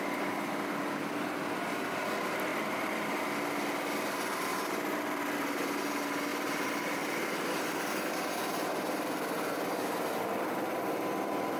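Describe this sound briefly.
Compact front-loader tractor's engine running steadily as the tractor drives about.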